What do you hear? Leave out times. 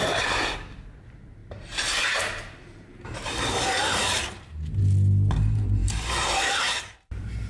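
Rubbing strokes by hand on a wooden workpiece.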